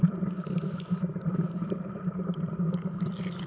Pralognan, French Alps, a mountain river with Hydrophones
Pralognan, a mountain river with hydrophones. Pralognan, la rivière enregistrée avec des hydrophones.
France